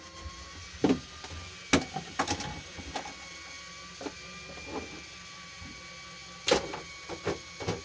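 Fishing reel winding in line on a hooked flying squid: a steady high whine over a low hum, broken by several sharp knocks and clicks, the loudest about two and six and a half seconds in.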